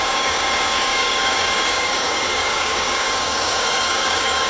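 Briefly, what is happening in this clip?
Handheld hair dryer fitted with a concentrator nozzle, running steadily: a rush of air with a thin whine over it, blowing across wet acrylic paint.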